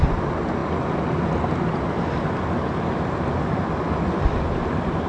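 Steady rush of flowing river water, with two light knocks, one just after the start and one a little past the middle.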